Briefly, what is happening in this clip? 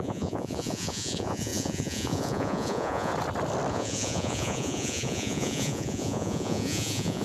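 Motocross dirt bike engines running on a track, revving up and falling back over and over as the riders accelerate and ease off around the jumps.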